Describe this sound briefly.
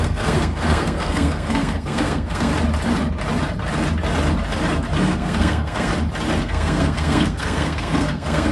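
Wooden venetian blinds being raised by pulling the lift cord.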